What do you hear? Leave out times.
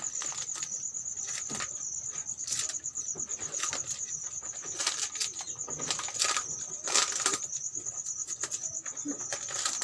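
Crickets chirping in a steady high trill, with frequent crackling rustles of a rose bouquet's paper and plastic wrapping being handled.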